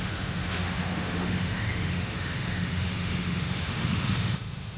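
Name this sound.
motor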